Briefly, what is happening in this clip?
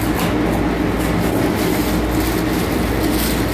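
A plastic-wrapped Tefal electric plancha grill and its cardboard packing being handled during unpacking, with scattered clicks and knocks.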